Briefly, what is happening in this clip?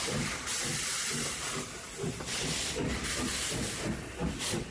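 Southern Railway Schools class steam locomotive pulling away with its cylinder drain cocks open. Loud hissing of steam comes first.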